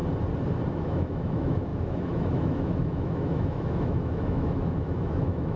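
Steady road and engine rumble of a car cruising at highway speed, heard from inside the cabin.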